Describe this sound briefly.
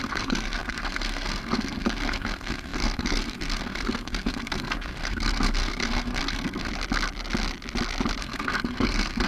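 Steady rustling noise dense with small knocks and clicks: the rattle and jostle of a low-mounted camera travelling over a bumpy grassy field track.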